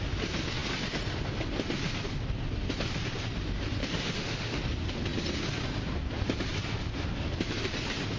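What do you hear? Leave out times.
Double-stack intermodal freight cars rolling past at close range: a steady loud rumble of steel wheels on rail, with regular clickety-clack of the wheels.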